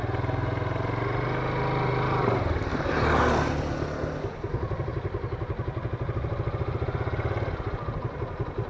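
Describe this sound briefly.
Motorcycle engine running at low revs on a rough dirt trail, its separate firing pulses clearly heard.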